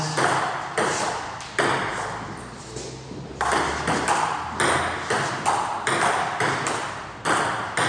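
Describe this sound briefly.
Table tennis rallies: a celluloid ball being struck back and forth, a rapid run of sharp clicks from ball on bat and ball bouncing on the table, with short pauses between points.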